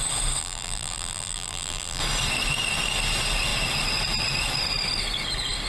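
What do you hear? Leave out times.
Motorcycle riding along a road.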